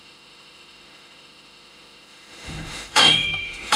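A horse's hooves on a metal two-horse trailer: near silence, then a low rumble and two loud clangs about two-thirds of a second apart, each followed by a brief metallic ring, the second near the end.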